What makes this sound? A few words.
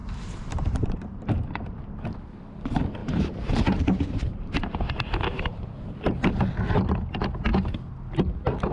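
water splashing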